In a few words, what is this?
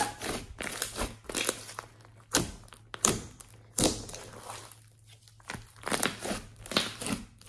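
slime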